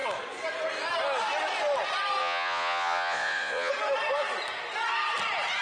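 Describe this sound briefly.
Basketball being dribbled on a hardwood gym floor during play, under a constant mix of voices from players and spectators in a large gymnasium.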